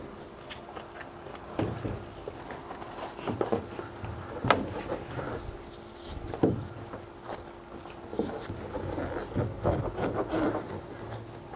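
Nylon tie-down strap being threaded through its buckle and pulled over a canoe hull: the webbing rustles and slides, with scattered clicks and knocks from the buckle and hull, the sharpest about four and a half seconds in.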